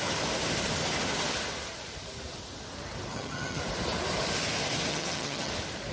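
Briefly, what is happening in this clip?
Small sea waves breaking and washing up the sand at the water's edge.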